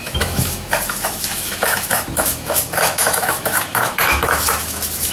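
A fork stirring dry spices in a small stainless steel bowl: quick, irregular metal clinks and scrapes against the bowl as salt, five-spice powder and sugar are mixed into a dry marinade.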